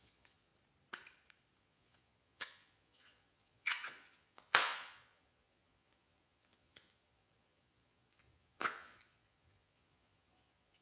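Hard plastic M&M-shaped slime containers clicking and snapping as they are handled and pried open: about six separate sharp clicks with quiet between them, the loudest about four and a half seconds in.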